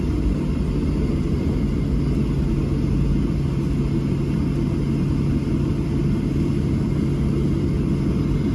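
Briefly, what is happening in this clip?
Cabin noise inside a Boeing 737-700 taxiing: a steady low rumble from its CFM56-7B turbofan engines at idle.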